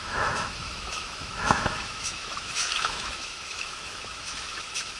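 River water lapping against shore ice at the water's edge: soft splashes swelling about half a second in and again near two seconds in, over a faint steady wash.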